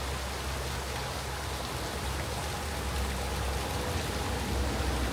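Steady, faint rush of flowing water, an even hiss with no distinct strokes or knocks.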